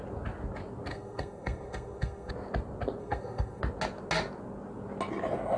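Wooden pestle pounding boiled chana dal in a wooden mortar: a steady run of short knocks, about three or four a second, growing louder up to one loud knock about three and a half seconds in. Another knock and a brief rustle follow near the end.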